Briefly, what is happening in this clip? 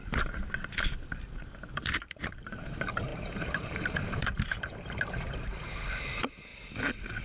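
Underwater sound of a scuba dive.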